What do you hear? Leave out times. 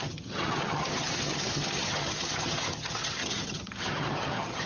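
Handfuls of dry, grainy crumbled charcoal being scooped, crushed between the fingers and poured back onto the floor: a continuous gritty crackling and hissing.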